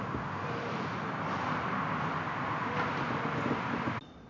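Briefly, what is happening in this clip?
Steady road traffic noise that swells as a vehicle passes.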